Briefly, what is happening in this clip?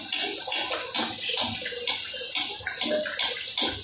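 Kachoris deep-frying in hot oil in a steel kadhai, with a steady sizzle.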